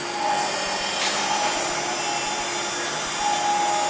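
CNC router spindle running steadily while its tapered engraving bit carves a wood relief, a constant high whine over the noise of the cut.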